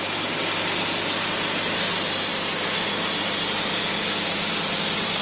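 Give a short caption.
Wood-Mizer LT70 bandsaw sawmill running and sawing a sassafras log: a loud, steady drone of the blade and machinery with a low hum underneath.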